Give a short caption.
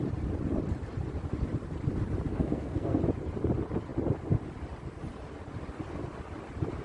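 Wind buffeting the microphone.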